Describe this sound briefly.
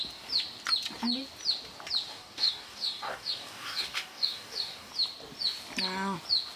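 Chickens peeping.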